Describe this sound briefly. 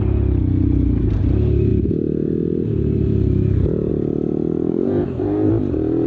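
Pit bike engine running while riding, its pitch rising and falling with the throttle.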